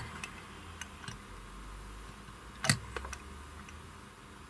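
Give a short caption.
Test-lead probe tips clicking and tapping on the solder joints of a circuit board as it is handled.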